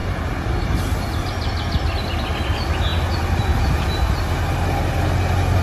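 Scania semi-truck's diesel engine running at low revs with a steady low hum as the tractor unit and its trailer pull slowly forward.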